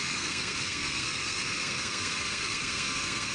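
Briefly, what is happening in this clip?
Steady rushing of a small waterfall pouring down a rock face, running high after heavy autumn rains.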